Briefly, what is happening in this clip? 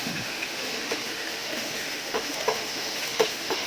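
Sliced onions deep-frying in hot sunflower oil in a pan: a steady sizzle with scattered small crackles.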